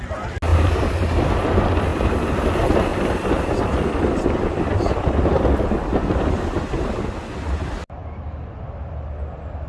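Steady outdoor noise with a strong low rumble, as from traffic or wind on the microphone. It cuts off abruptly about seven and a half seconds in and is replaced by a quieter steady noise.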